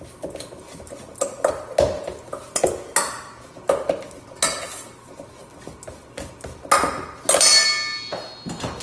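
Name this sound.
mixing bowl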